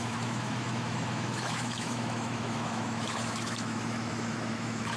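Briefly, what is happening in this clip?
Water splashing and dribbling in a shallow plastic wading pool as a domestic goose dips its bill in and lifts it out.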